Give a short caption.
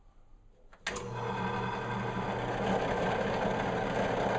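A few light clicks as the drill bit is fitted in the drill press chuck.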